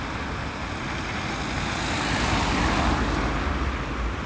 Sound effects > Vehicles
A car passing by from distance near insinnöörinkatu 60 road, Hervanta aera. Recorded in November's afternoon with iphone 15 pro max. Road is wet.
rain, tampere, vehicle